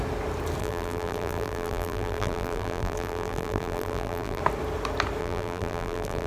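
Steady background hum with a constant low tone. Over it come a few soft clicks, the loudest about four and a half seconds in, as a slice of chocolate-and-peanut martabak manis is pulled from its cardboard box.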